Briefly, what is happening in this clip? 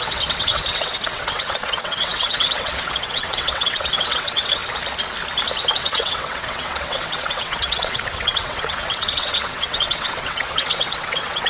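European goldfinch singing.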